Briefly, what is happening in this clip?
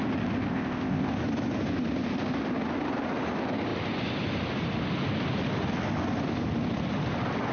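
Storm wind and heavy surf: a steady, loud rushing roar.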